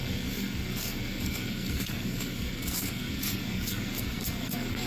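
Car engine idling steadily while it warms up, a low even hum, with a few faint light clicks over it.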